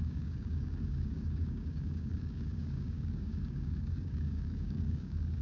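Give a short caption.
Steady low rumble of background noise, unbroken and fairly loud, with no other sound standing out.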